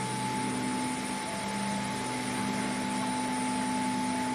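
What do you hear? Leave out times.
Machinery of a vacuum-process (V-process) casting line running.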